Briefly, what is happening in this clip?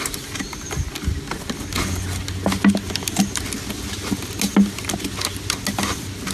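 Handling noise of a plastic bottle and a blue PVC pipe being fitted together by hand: irregular clicks, taps and crackles of plastic, a few of them louder knocks.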